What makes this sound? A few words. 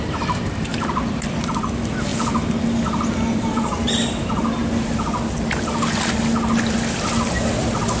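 bird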